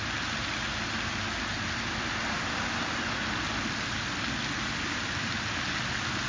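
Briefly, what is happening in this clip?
Many ornamental fountain jets spraying and splashing down into a basin.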